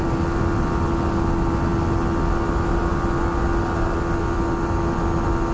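Yamaha MT-15's 155 cc single-cylinder engine running at a steady, unchanging pitch at highway speed on a top-speed run, with heavy wind rush over the microphone.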